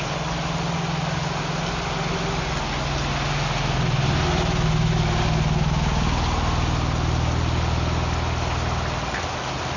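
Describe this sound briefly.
Heavy rain pouring onto garden leaves and waterlogged ground, a steady hiss.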